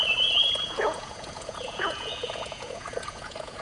三角崙, 魚池鄉五城村, Nantou County - Flow and Frogs sound
Flow, Bird sounds, Frogs chirping, Firefly habitat area, Dogs barking
Zoom H2n MS+XY